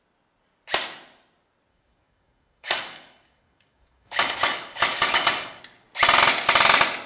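G&P M4 Very Short Barrel Rifle airsoft electric gun firing: two single shots about two seconds apart, then a quick run of single shots, then a full-auto burst of about a second near the end.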